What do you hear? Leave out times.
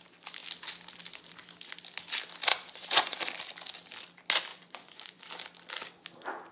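Baseball card pack wrappers being torn open and crinkled by hand: irregular crackling with a few sharper rips.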